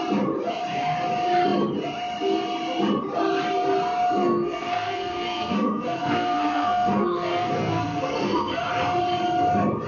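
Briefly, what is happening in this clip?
Large-format tarpaulin printer printing.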